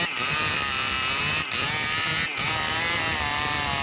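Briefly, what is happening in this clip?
Two Maestro CS6500L two-stroke chainsaws running at high revs together while cutting into hard teak trunks, their engine pitch wavering as they work in the wood.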